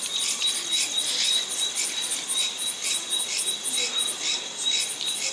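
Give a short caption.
Crickets chirping in a night chorus: a continuous high trill with regular chirps repeating over it.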